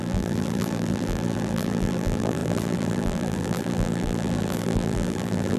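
Ski-Doo snowmobile engine running steadily close by, a loud, even mechanical noise with a constant low hum.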